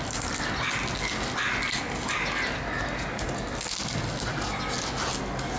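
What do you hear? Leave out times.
Crisp, deep-fried luchi being torn apart by hand over a steel plate.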